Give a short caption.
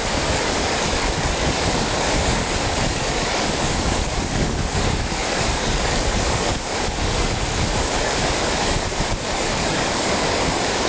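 Lidder River, a shallow glacial mountain river, rushing over a stony bed in white-water rapids: a loud, steady roar of water.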